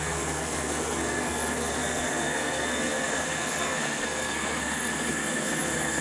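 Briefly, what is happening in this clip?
Class 166 diesel multiple unit running along the platform close by: its diesel engines and wheels on the rails make a loud continuous noise. A thin high squeal comes in during the later part.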